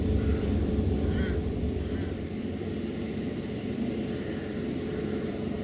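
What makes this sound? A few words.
bird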